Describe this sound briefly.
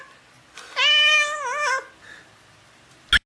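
A domestic cat meowing loudly in three long, drawn-out calls while its head is being handled.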